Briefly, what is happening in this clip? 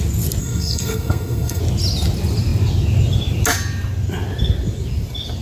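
A steel siding gauge tool and a board offcut handled together over a low rumble.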